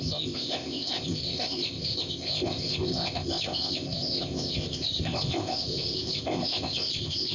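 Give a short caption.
Green junglefowl clucking with low, scattered clucks, over a constant fast high chirping in the background.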